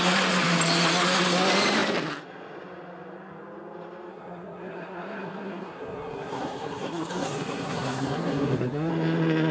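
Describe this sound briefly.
Škoda rally car engine revving hard at full stage speed, its pitch rising and falling through quick gear changes.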